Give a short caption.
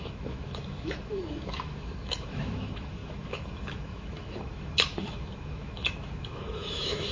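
Mouth sounds of someone chewing a sub sandwich: wet smacks and clicks scattered through.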